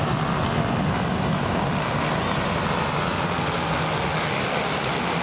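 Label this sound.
ATV engines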